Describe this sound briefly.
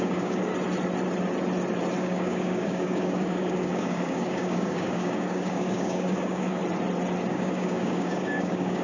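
Komatsu PC450 crawler excavator's diesel engine running steadily at working speed while the machine digs, a constant loud hum that barely changes.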